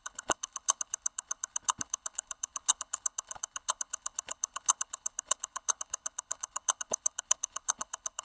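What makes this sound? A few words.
watch movement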